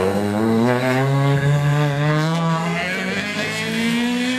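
Peugeot 208 rally car's engine at full throttle, its pitch climbing steadily as the car accelerates away.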